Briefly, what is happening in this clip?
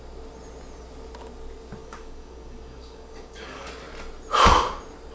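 A bodybuilder's sharp, forceful breaths while holding flexed poses: about a dozen short exhalations.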